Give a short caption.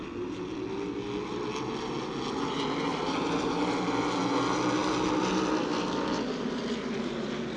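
A pack of open-wheel modified race cars running at racing speed around a short oval, their engine note swelling and fading with each lap.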